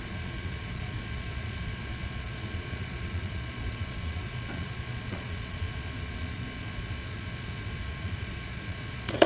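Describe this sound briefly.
Electric shaver lying on a wood floor and running, a steady buzzing hum.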